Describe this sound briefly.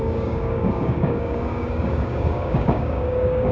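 Tobu 10000-series electric train running, its wheels clattering over rail joints.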